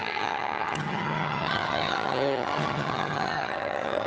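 Futsal ball kicked and bouncing on the wooden floor of a sports hall, with sharp hits about a second in and again near three seconds. Children's and spectators' voices and shouts echo in the hall throughout.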